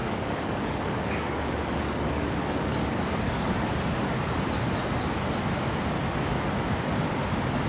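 Steady rushing of a fast river, with a small songbird singing quick, high chirped and trilled phrases over it from about three seconds in until near the end.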